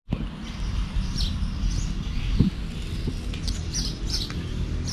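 Birds chirping in short, high calls scattered every second or so over a steady low outdoor rumble, with one thump about two and a half seconds in.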